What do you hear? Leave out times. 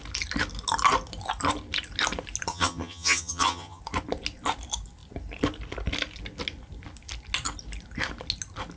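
Close-miked chewing of raw beef: many small, quick mouth clicks in clusters, with short lulls between bites.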